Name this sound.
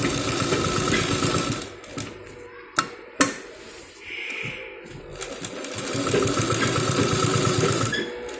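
sewing machine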